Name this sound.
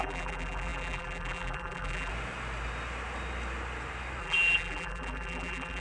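traffic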